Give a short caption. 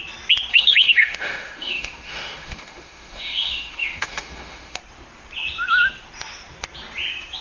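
Caged red-whiskered bulbul singing.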